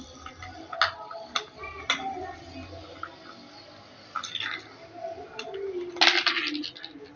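Sharp taps and clicks of a small ball knocked about on a hard stone floor by a kitten's paw, a few single clicks spread out, then a louder clatter of several clicks about six and a half seconds in.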